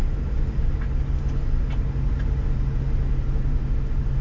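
Scania S500 truck heard from inside the cab while driving, its 13-litre straight-six engine and tyres making a steady low rumble with a constant low hum. A few faint ticks sound over it.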